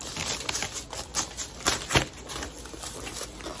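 Rustling of plastic and bubble-wrap packaging being handled and folded around a trim piece, with scattered small clicks and one sharper tap about two seconds in.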